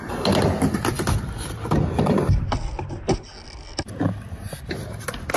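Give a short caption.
Skateboard wheels rolling on skatepark ramps and concrete, with repeated sharp clacks and knocks of the board hitting the ground.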